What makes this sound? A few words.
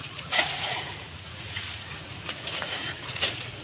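crickets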